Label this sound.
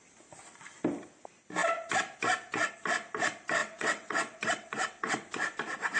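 file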